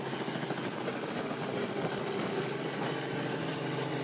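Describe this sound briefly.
Small two-bladed light helicopter lifting off and climbing overhead, its rotor and engine making a loud, steady noise.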